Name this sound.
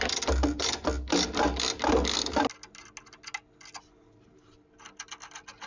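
ratchet wrench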